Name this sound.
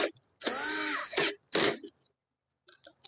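cordless drill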